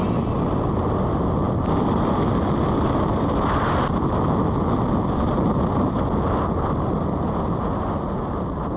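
Steady wind noise buffeting the microphone of a motorcycle rider's action camera at road speed, with the engine of a Suzuki SV650, a 645 cc V-twin, running underneath. The sound eases off slightly toward the end.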